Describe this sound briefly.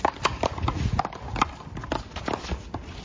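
One-wall paddleball rally: solid paddles striking the ball and the ball smacking the concrete wall and court, a quick, uneven series of sharp knocks.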